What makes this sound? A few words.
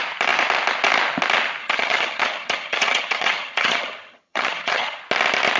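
firecrackers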